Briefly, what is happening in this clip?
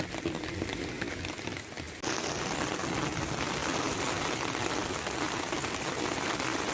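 Heavy rain pelting wet paving and a flooded street, a steady dense hiss of drops.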